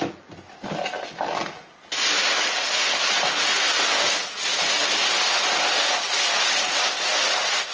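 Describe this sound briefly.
Hands handling small white paper gift boxes, with light taps and rustles.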